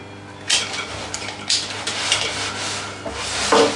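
A multimeter and its test leads being picked up and moved off a workbench: rubbing and scraping, with two sharp knocks about one and two seconds in. A faint steady hum runs underneath.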